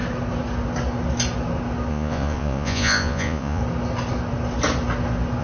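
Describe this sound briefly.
Kitchen utensils clinking and knocking together as a drawer is rummaged through: a few separate light clatters.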